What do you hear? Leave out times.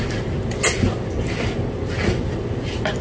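Children eating udon soup: soft slurps of broth and noodles from a spoon.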